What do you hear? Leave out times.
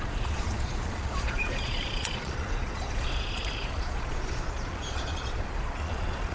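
Wind rumbling on the microphone over water lapping against a kayak.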